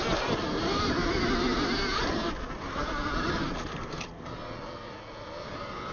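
Alta Redshift MXR electric dirt bike under way on a dirt trail: its motor whine rises and falls with the throttle over wind and tyre noise. It eases off about halfway through.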